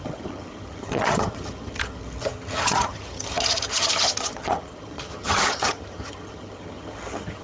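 A carpet square is dropped and pushed into place on a bare floor. A loud thump comes about half a second in, then scraping and rustling with a couple of sharp knocks.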